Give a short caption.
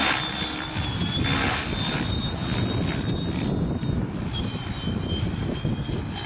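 Mikado Logo 600 SE electric RC helicopter in aerobatic flight.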